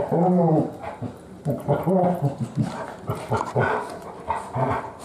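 Adult dog vocalizing in play with a puppy: drawn-out, arching whine-like calls, the longest near the start and again about one and a half seconds in, then shorter and fainter ones toward the end. It is noisy play vocalizing, not a sign of upset or aggression.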